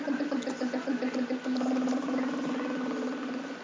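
A young child making a long buzzing, engine-like sound with her lips and voice, a rapidly pulsing drone at a steady pitch that fades near the end.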